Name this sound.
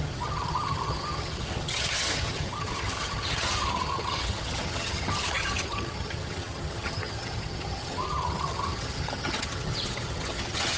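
rustling brush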